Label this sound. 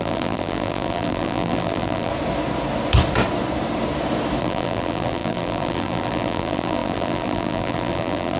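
insects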